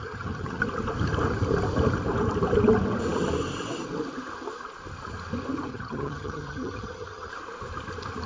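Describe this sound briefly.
Scuba regulator breathing heard underwater.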